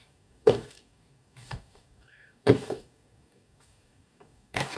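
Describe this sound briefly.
Boxed bars of soap being set down and shifted on a wooden desktop: about five separate soft knocks.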